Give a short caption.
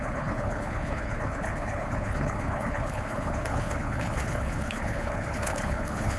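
MB Trac 900 Turbo tractor's turbo diesel engine running steadily with a steady whine, while a wooden tipping trailer of sugar beets is raised.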